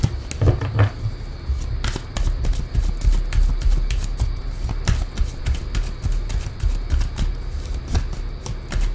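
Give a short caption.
A tarot deck being shuffled by hand: a running stream of quick card clicks and slaps with a few louder snaps, over a low steady hum.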